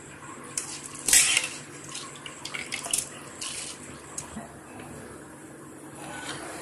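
Basmati rice tipped spoonful by spoonful into a pot of boiling biryani liquid: a few short wet splashes, the loudest about one and a half seconds in.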